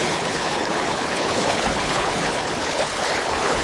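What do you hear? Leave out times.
Steady wash of choppy sea water, with some wind rumble on the microphone.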